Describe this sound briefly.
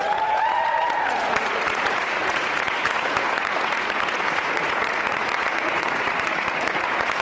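An audience applauding: dense, steady clapping from a roomful of people.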